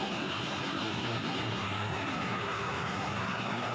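Toyota Land Cruiser 4x4 engine held at high revs under heavy load as the vehicle claws its way up out of a deep muddy rut, running steadily.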